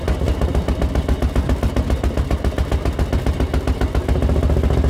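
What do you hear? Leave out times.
Motorized rail speeder running along the track, its small engine beating with a rapid, even pulse over a deep, steady hum.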